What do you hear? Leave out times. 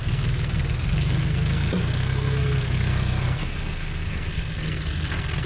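John Deere 5050D tractor's three-cylinder diesel engine running under load while pulling a loaded trailer. Its pitch rises and falls several times as the engine works.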